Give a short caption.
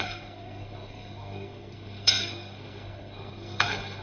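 Metal pizza server scraping and clinking against a baking tray and a ceramic plate while a pizza slice is lifted and set down, about eight short sharp clinks.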